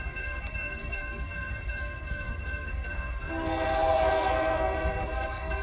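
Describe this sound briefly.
Union Pacific diesel locomotive's air horn sounding the grade-crossing signal as the train approaches: two long blasts, a short one.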